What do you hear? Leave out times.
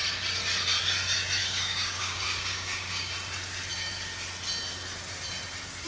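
G-scale Bachmann model train, a 4-6-0 locomotive pulling a baggage car and coaches, rolling along the track across a steel bridge.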